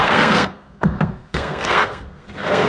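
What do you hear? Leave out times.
Carpet being rubbed and dragged across an OSB subfloor in a run of swishing strokes.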